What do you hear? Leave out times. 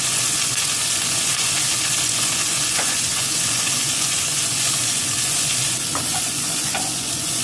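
Cauliflower florets sizzling steadily as they fry in hot oil in a pan.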